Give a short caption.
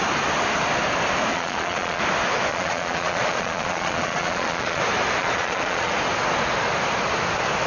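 Waterfall and the rocky cascades below it rushing in a steady, even noise, the water running in full, abundant flow.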